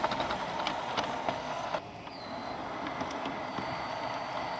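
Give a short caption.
Garden-scale LGB model train running along its track, heard from on board: a steady whir of the electric motor and gearing with a thin high whine that shifts in pitch, and occasional sharp clicks from the wheels on the rails.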